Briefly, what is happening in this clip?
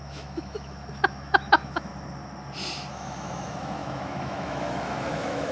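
A vehicle passing by.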